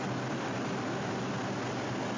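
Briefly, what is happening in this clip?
R142 subway train pulling out of the station on the express track, its traction motors humming over a steady rumble of wheels on rail.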